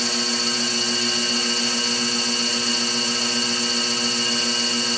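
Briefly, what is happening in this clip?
Electric potter's wheel running at a steady speed: an even motor hum and whine while the wheel head spins.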